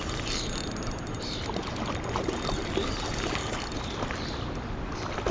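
Spinning reel being cranked steadily to retrieve a topwater lure, its handle and gears giving light clicking and whirring over a steady rumble of wind on the microphone.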